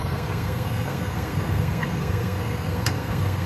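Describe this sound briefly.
Pot of gochujang jjigae bubbling steadily on a gas stove while a ladle stirs it.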